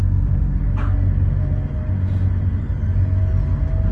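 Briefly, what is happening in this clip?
Sengkang LRT train, a rubber-tyred Mitsubishi Crystal Mover, running, heard from inside the car: a steady low rumble with a faint whine holding one pitch.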